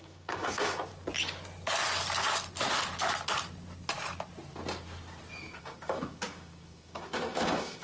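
A sharp knock about half a second in, then a spoon stirring cereal and milk in a large bowl: several quick scraping, rustling strokes, after which it goes quieter.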